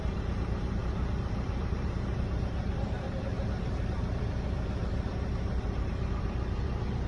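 Bull backhoe loader's diesel engine idling steadily at about 900 rpm.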